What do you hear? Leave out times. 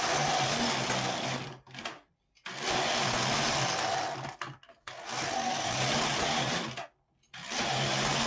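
Domestic knitting machine carriage slid back and forth across the needle bed, knitting one row per pass.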